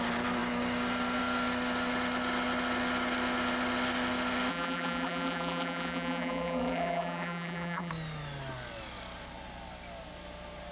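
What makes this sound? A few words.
lathe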